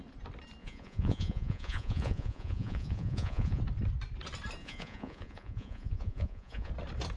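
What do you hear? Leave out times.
A pair of Brabant draft horses walking while hauling logs, their hooves plodding and their harness hardware clinking in many sharp clicks.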